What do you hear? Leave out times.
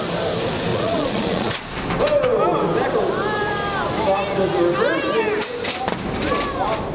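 Indistinct voices and chatter of people around the arena, with frequent sharp knocks and clatters from small combat robots hitting each other and the arena walls.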